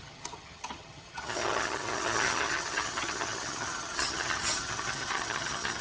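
Small electric drive motor and gearbox of an RC model tractor whirring steadily as it drives across a carpet, starting about a second in after a few faint clicks.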